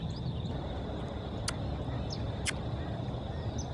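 Outdoor background: a steady low rumble with faint bird chirps, broken by two short sharp clicks about a second apart.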